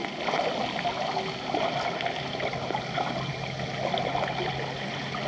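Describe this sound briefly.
Underwater ambience: the steady low hum of a distant boat engine carried through the water.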